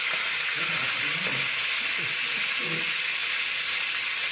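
Whole fish deep-frying in a pan of hot oil, giving a steady, loud sizzle.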